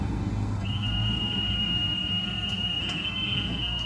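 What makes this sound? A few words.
reverse buzzer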